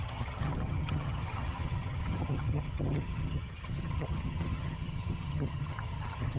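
Wind buffeting the microphone on a mountain bike moving over a dirt trail, with scattered clicks and rattles from the bike.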